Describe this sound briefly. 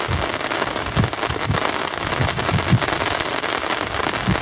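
Heavy rain falling on the river and on the fishing umbrella overhead, a steady dense hiss. There are occasional low thumps.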